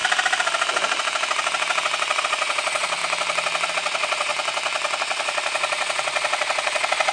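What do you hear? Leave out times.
Four-cylinder pneumatic model motor made of paper, driven by air. First come a few separate puffs as it turns over slowly.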